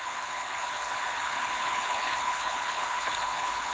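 Steady background hiss with a faint, constant high-pitched whine held on one note throughout; no speech.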